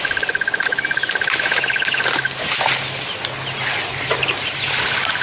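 Bush ambience: a steady, rapidly pulsing trill at one pitch, which breaks off near the middle and starts again near the end, with a few sharp clicks, the loudest about one and a half seconds in.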